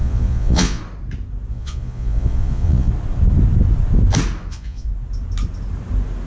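Two shots from a Bergara BXR .22 LR semi-automatic rifle. Each is a short, sharp report: one about half a second in, the next about three and a half seconds later. Under them runs a steady low rumble.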